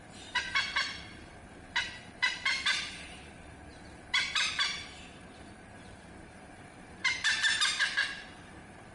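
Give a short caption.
Oriental pied hornbill calling.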